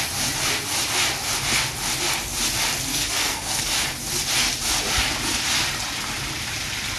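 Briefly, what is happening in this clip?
A long-handled brush scrubbing a wet, soapy rug on tiled paving.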